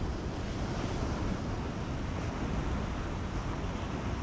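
Sea waves washing and breaking against the rocks of a breakwater, a steady surf, with wind rumbling on the microphone.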